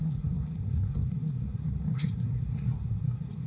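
Steady low rumble of outdoor background noise with scattered faint ticks, and two sharper clicks, one about two seconds in and one near the end.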